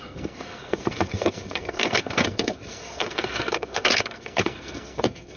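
A Neewer hard plastic equipment case being handled and shifted inside a car: irregular clicks, knocks and rattles with some rustling, a few sharper knocks standing out.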